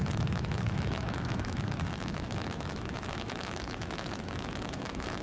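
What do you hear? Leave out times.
Jet engines of a Boeing 737 at takeoff power.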